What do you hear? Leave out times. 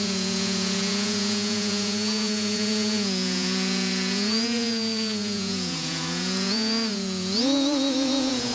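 Electric motors and propellers of a multirotor drone, heard from the GoPro mounted on it: a steady buzzing whine whose pitch rises and falls again and again as the throttle changes.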